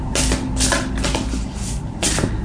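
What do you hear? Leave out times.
A deck of oracle cards being shuffled by hand: a string of faint, irregular card flicks and taps.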